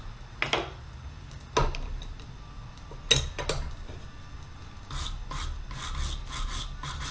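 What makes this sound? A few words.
torch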